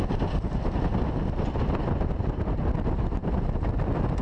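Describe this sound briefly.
Pickup truck driving on a gravel road: a steady rumble of tyres and wind noise.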